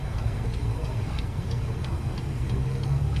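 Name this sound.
turn signal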